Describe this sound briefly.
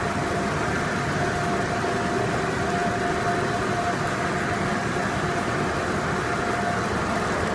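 Fried snack pellet production line machinery running steadily: a constant mechanical hum of motors and conveyors, with a few steady tones that fade in and out.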